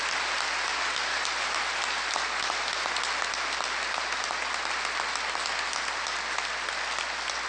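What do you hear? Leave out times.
A large audience applauding.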